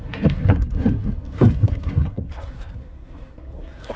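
Irregular knocks and splashes around a kayak's hull, several close together in the first couple of seconds, then quieter, over a low wind rumble on the microphone.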